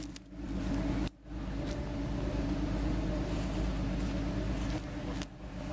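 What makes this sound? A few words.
car engine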